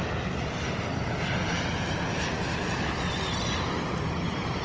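De Havilland Canada Dash 8-400 turboprop on final approach, its two Pratt & Whitney PW150A engines and propellers giving a steady drone.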